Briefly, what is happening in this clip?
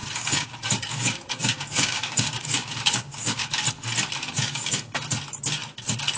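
Clockwork mechanism of a 1930s windup acrobat toy running, a rapid, steady clatter of clicks as the celluloid figures spin and twirl on the wire trapeze.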